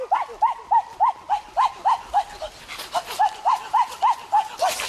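A turkey calling in a steady series of short yelping notes, about three or four a second. Near the end, a loud crunching and rustling of dry leaves comes in.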